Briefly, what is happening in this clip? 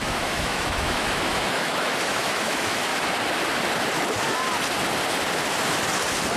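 Wind buffeting the microphone for a moment.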